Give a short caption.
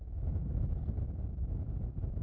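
Deep, rumbling jet noise from a Boeing C-17 Globemaster III's four turbofan engines as the transport banks low past, with wind buffeting the microphone.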